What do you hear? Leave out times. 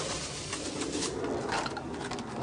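Airplane droning overhead, a steady low hum, with scattered clicks and knocks from the camera being handled.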